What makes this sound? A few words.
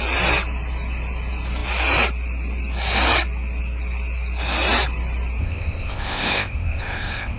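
barn owl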